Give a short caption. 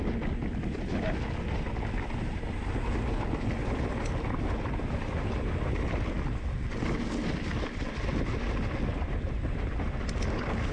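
Wind buffeting the microphone of a camera carried on a moving mountain bike, over the rumble of the ride on a dirt trail. The noise is steady and heavy in the low end, and it comes in abruptly.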